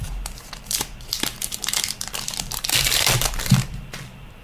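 Wrapper of a hockey card pack being torn open and crinkled, a dense crackle that is loudest about three seconds in and dies away near the end.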